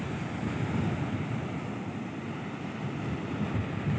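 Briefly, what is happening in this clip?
Surf breaking on a sandy beach, a steady wash of sea noise.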